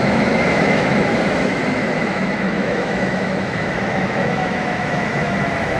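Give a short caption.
Tatra T3R.PLF tram running on its rails: a steady high whine over the rumble of wheels on track.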